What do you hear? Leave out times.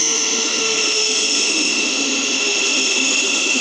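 Thameslink Class 700 electric multiple unit running past close by as it arrives, its traction equipment giving a steady high-pitched whine over the rumble of the wheels on the rails.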